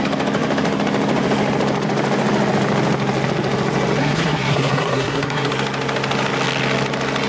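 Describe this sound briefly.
Light helicopter hovering low overhead, its rotor beating fast and evenly over a steady engine tone.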